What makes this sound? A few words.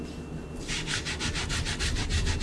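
scrubbing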